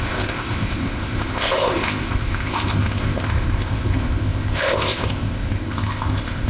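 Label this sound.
pouring water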